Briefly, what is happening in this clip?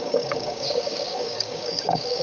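Underwater sound of a scuba diver breathing through a regulator.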